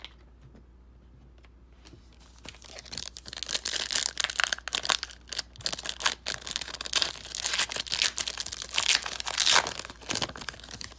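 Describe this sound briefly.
Trading-card pack wrapper being torn open and crinkled by hand: a few light clicks.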